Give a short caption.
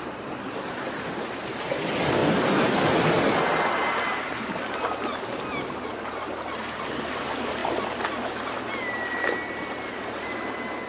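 Sea waves washing in at the shore.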